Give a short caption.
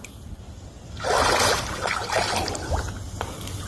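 Water splashing as a hooked striped bass thrashes at the surface beside a landing net.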